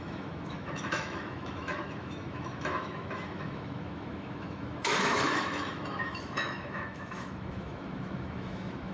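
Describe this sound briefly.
Weight plates clinking and rattling on the sleeves of a loaded barbell as it is pressed up and lowered for bench-press reps.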